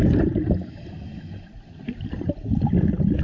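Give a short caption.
Scuba regulator breathing recorded underwater.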